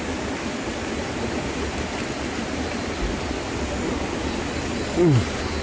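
Steady hiss of outdoor background noise among forest foliage, with one short sound that slides down in pitch about five seconds in.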